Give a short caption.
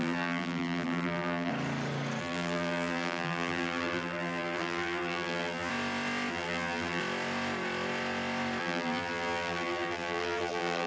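Turbocharged Holden Commodore ute engine held at high revs during a burnout, the rear tyres spinning.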